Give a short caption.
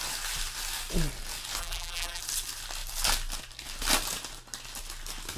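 Foil trading-card pack wrappers being torn open and crumpled by hand, a continuous crackling crinkle with sharp spikes.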